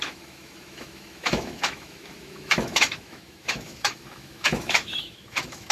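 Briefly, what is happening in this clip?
Wooden handloom in use.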